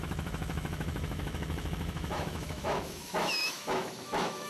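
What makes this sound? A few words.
steam locomotive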